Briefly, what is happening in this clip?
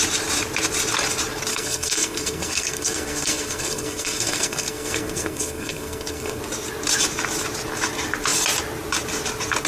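A sheet of origami paper being folded and creased by hand.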